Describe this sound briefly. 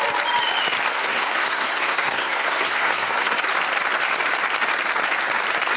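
Studio audience applauding steadily: dense, sustained clapping from a large crowd.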